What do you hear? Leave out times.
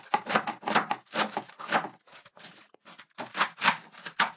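Kitchen knife chopping raw cabbage on a wooden cutting board.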